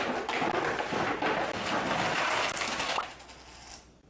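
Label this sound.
objects clattering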